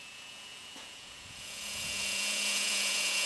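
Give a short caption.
Dual brushless electric starter motors spinning the turbocharger rotor of the GR-7 turbojet, a steady high-pitched whine.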